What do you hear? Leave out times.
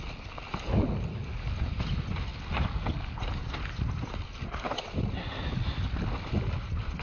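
Wind on the microphone with a steady low rumble and many scattered knocks and rattles, as from a bicycle being ridden fast over rough ground.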